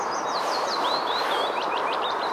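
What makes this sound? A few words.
flycatcher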